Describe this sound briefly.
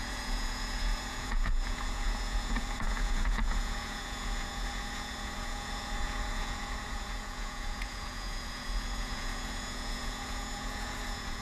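Can-Am Outlander ATV engine running at a steady cruising speed on a gravel road, with a low rumble on the microphone.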